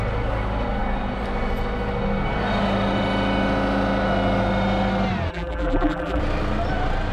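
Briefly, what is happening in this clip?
Farm loader tractor's diesel engine running, heard from inside the cab.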